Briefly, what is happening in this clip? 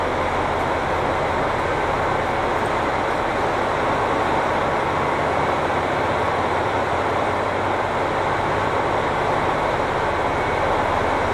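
KiHa 261 series diesel express railcar standing at the platform with its engines idling: a steady low hum under an even wash of station noise.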